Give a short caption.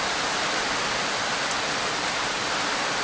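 Steady gentle rain falling on window glass: a constant, even hiss with a few faint drop ticks.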